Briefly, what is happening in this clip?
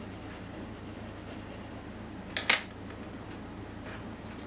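Graphite pencil shading on drawing paper: runs of fine, quick scratching strokes.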